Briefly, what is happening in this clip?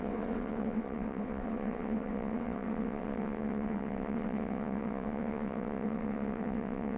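Rinkai Line train running between stations, heard from inside the passenger car: a steady rumble of wheels on rail with a low hum.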